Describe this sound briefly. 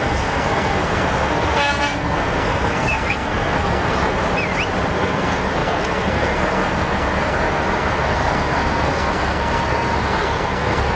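Semi-truck air horns sounding over a steady hum of idling diesel trucks and crowd voices.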